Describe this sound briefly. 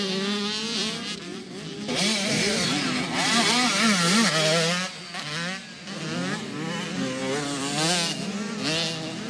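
Several motocross dirt bikes running on the track, their engines revving up and easing off, with the pitches overlapping as different bikes rise and fall.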